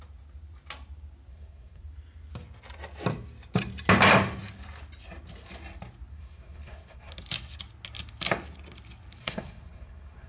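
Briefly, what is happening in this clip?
Scattered clicks, taps and clatters of a damaged oval loudspeaker's metal frame and parts being handled and picked apart on a wooden table.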